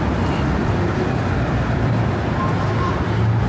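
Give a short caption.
Busy city ambience: a steady wash of traffic noise with indistinct voices of passers-by.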